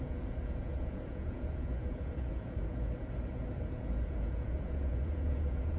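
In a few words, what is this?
bus engine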